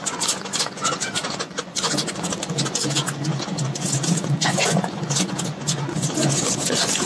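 Close-miked eating sounds: wet chewing and lip-smacking clicks, with fingers squishing and mixing curry-soaked rice on a plate. There are many short sharp clicks, the loudest about four and a half seconds in.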